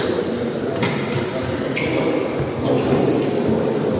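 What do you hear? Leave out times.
Indistinct voices murmuring in a large hall, with a few sharp clicks.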